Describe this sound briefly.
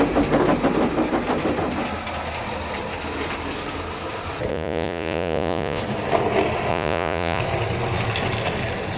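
00 gauge model train running on the layout's track, its wheels making a rapid, even clicking.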